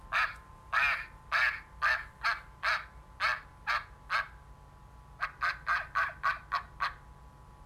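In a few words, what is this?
duck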